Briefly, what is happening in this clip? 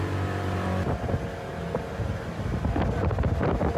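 Side-by-side UTV engine running under way.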